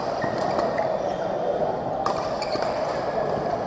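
Badminton hall ambience: steady crowd chatter under racket strikes on shuttlecocks, with one sharp hit about two seconds in and fainter hits from the courts around it. A few short high squeaks of shoes on the court floor come and go.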